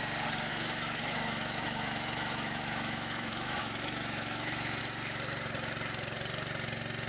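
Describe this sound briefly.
Small engine of a walk-behind rotary tiller running steadily under load as it tills wet mud, with an even low hum.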